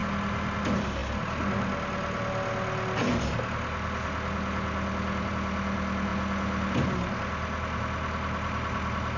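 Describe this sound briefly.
Case 580L backhoe loader's four-cylinder diesel engine running steadily, its note changing a few times as the backhoe hydraulics are worked. Several sharp metal clunks come from the moving boom and stabilizers.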